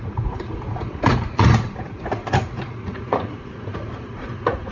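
Die-cut and embossing machine running a plate sandwich with an embossing folder through its rollers: irregular clicks and knocks, two loud clunks about one and a half seconds in, then lighter scattered clicks.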